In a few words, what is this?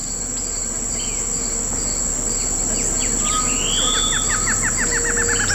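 insects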